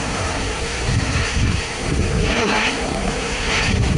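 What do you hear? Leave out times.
MSH Mini Protos electric RC helicopter in aerobatic flight: a steady motor and rotor whine.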